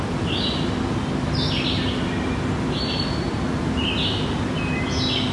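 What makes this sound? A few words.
bird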